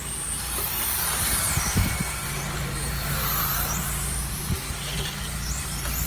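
Electric RC touring cars' motors giving a high whine that rises and falls several times as the cars accelerate and brake around the track. A steady low rumble runs underneath.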